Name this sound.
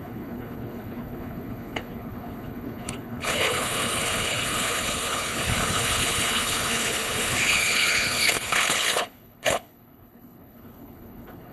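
drill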